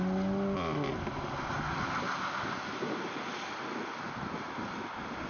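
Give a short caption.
Sports cars accelerating away one after another, their engines revving up and dropping in pitch as they change gear.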